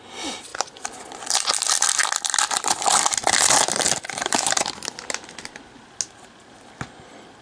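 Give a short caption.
A 2013 Panini Prizm football card pack's wrapper being torn open and crinkled by hand.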